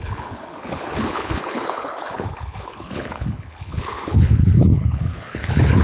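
Choppy lake water washing and lapping against a rocky shore, a steady hiss. About four and a half seconds in, gusts of wind start buffeting the microphone with a low rumble.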